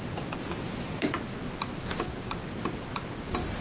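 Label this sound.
flasher relay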